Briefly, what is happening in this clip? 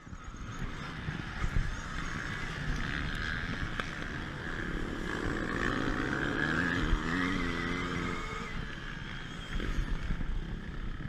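Conventional dirt bike engines revving up and down close by, over the steady high whine of a KTM Freeride-E electric dirt bike's motor.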